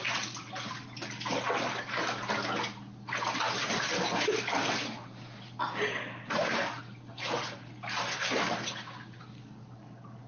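Water splashing and sloshing in a jetted tub as a child moves about in it, a run of irregular splashes loudest about four and a half and six and a half seconds in, dying away near the end. A steady low hum runs underneath.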